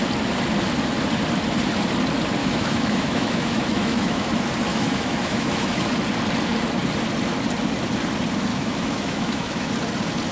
Výškov, Česká republika - pipes
sounds of the stream pipes from the sedimentation lake of the power station Počerady
Výškov, Czech Republic, 18 October 2016